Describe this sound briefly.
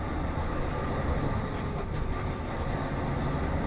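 Scania S520 truck's V8 engine running at low speed, heard from inside the cab.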